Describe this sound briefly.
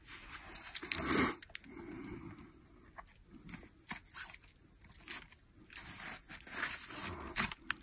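Irregular rustling, crunching and cracking of branches and brush being handled in the woods, in scattered bursts with no steady rhythm.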